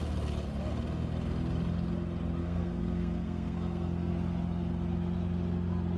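Vehicle engine running steadily at low speed, its drone settling to one constant pitch about one and a half seconds in.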